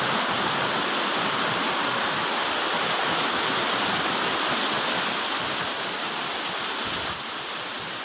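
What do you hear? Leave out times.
Waterfall pouring into a pool.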